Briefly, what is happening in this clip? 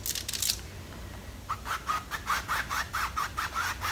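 Dry paintbrush tipped with white acrylic brushed lightly back and forth across a canvas: faint, scratchy bristle strokes.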